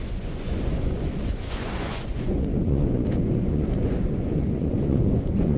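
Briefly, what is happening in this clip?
Wind buffeting the microphone of a skier's camera during a fast run, a loud steady rumble. Over it, skis hiss and scrape on the snow.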